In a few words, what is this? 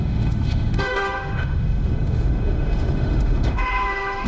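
car horn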